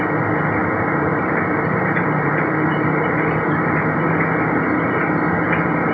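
Steady background noise with a faint low hum, unchanging throughout.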